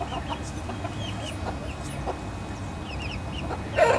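Small flock of silkie chickens clucking and chirping, with many short, repeated calls and one louder call about four seconds in.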